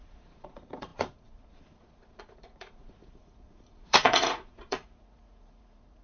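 Hard plastic clicks and a short clatter as the parts of an HP laser toner cartridge are fitted back together by hand, its halves and plastic end cap knocking and snapping into place. A few single clicks come first, and the loudest clatter comes a little past the middle.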